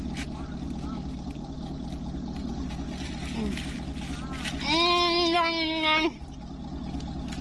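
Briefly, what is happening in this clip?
Steady low drone of a car engine idling, heard from inside the cabin.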